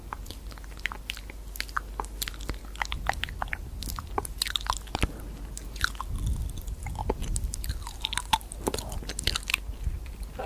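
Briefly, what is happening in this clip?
Dense, irregular crisp crunching and clicking, with heavier crunches here and there, over a steady low hum.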